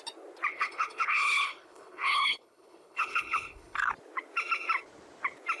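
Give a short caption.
Common moorhen calling in rapid runs of short, sharp notes.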